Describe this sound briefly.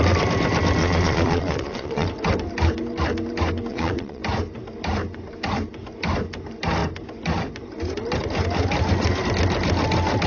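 Computerized embroidery machine stitching through felt in its hoop: a fast, even needle chatter with a motor whine that steps and glides up and down in pitch.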